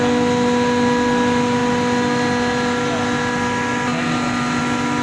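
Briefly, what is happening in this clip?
Chiller plant machinery running: a steady, loud drone with several steady whining tones in it.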